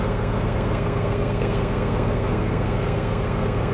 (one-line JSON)
{"title": "berlin, reuterstraße: verkehrsinsel - the city, the country & me: traffic island", "date": "2010-08-28 01:49:00", "description": "generator at a construction site of a combined sewer\nthe city, the country & me: august 20, 2010", "latitude": "52.49", "longitude": "13.43", "altitude": "43", "timezone": "Europe/Berlin"}